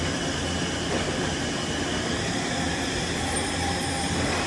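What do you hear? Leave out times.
Mori Seiki MH-63 horizontal machining center running under power.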